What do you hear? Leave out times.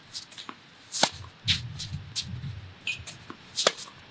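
Tennis balls struck with a racket in forehand drills and bouncing on the court.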